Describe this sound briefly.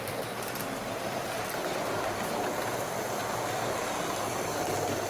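HO-scale model TEE train running on track, a steady rattle of many small wheel clicks.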